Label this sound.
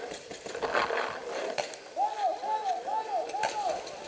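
voices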